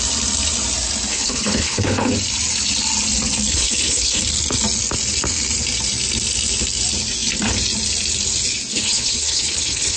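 Tap water running in a steady thin stream into a stainless steel sink, with a few short knocks, the loudest about two seconds in.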